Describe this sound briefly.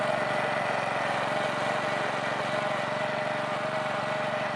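Small petrol engine of a vertical-tine Laplosh cultivator running steadily under load as its tines dig through damp soil.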